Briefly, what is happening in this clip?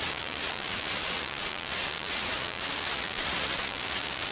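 Loud, steady static hiss with no other sound standing out from it.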